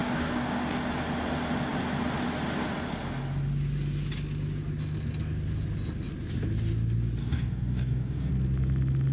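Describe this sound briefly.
Diesel engines of a KiHa 85 series express train running steadily.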